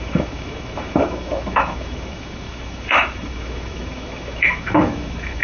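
Eggs and a fork knocking against a stainless steel mixing bowl as the eggs go in and are stirred: scattered light clicks, one sharp knock about two and a half seconds in, and a quick run of clicks near the end.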